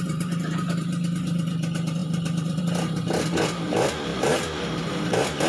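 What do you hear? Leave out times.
Yamaha BWS 100 two-stroke scooter engine running at idle through an aftermarket power pipe (expansion-chamber exhaust).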